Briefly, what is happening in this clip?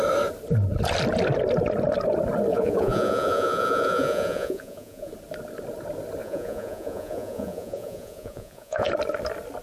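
Scuba diver breathing through a regulator underwater.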